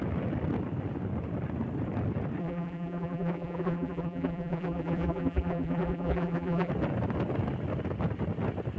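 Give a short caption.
Wind buffeting the microphone while moving along a road at speed, a steady rushing rumble that flutters throughout, with motorcycle engine and road noise underneath.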